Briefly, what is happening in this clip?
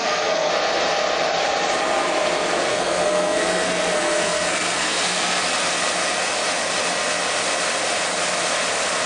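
Two Pelton-wheel micro-hydro turbine-generators running under full water pressure: a loud, steady rush of water jets spraying onto the runners inside their housings, over a faint steady hum.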